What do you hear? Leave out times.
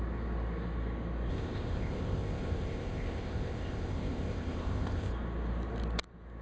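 Steady hum and rush of a running reef aquarium's pumps and water flow, with a strong low hum underneath.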